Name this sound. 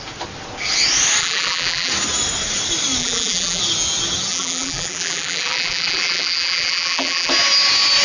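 rotary tool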